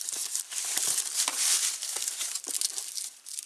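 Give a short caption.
Cardboard box flaps and packing being handled, with continuous irregular crinkling and crackling, as a boxed replacement fan motor is unpacked.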